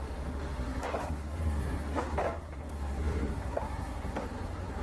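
Motorcycle engine idling with a steady low pulse as the bike rolls onto a wooden scaffold-plank turntable. There is a wooden knock about a second in and a louder clunk a little after two seconds as the wheel rides onto the plank, then a couple of lighter clicks.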